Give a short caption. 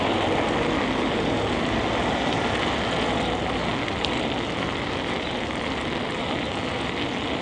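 Steady rolling noise of a bicycle ride, tyres on pavement mixed with wind on the microphone, with a couple of faint sharp clicks.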